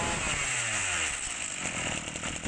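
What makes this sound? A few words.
brush cutter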